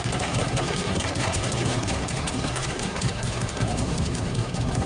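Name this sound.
audience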